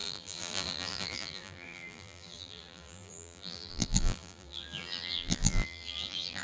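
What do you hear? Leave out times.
Birds chirping and singing in woodland at dawn.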